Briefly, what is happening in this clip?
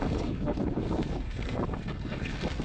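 Wind buffeting the microphone in a steady low rumble, over shallow seawater sloshing around wading legs.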